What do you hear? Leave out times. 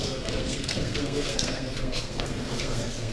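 Indistinct overlapping talk from a group of men in a large hall, with no single clear speaker.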